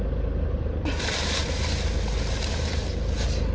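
Steady low hum of a car idling, heard from inside the cabin, with a rustling of a plastic shopping bag from about half a second in until just before the end.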